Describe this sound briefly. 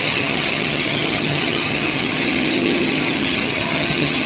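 Dense, steady chirping of a large flock of birds circling overhead, over a low background rumble, with a few brief soft thumps.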